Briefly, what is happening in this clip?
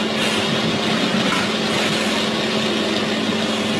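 Steady humming background noise of a store.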